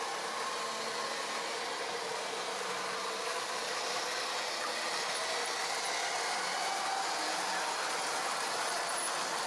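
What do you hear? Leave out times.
Model railway train running on sectional track: a steady electric motor whine that drifts slowly in pitch, with wheels rattling along the rails.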